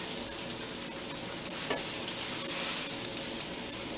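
Ground pork sausage sizzling as it browns in a frying pan, while a utensil stirs and breaks it into fine pieces, with one sharp scrape about two seconds in.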